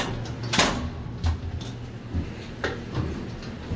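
A few short, sharp knocks, as of footsteps and handling inside an elevator car, over a steady low hum.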